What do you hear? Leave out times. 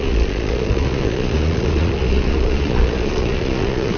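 Big Thunder Mountain Railroad mine-train roller coaster running along its track: a steady, loud rumble of wheels on rail.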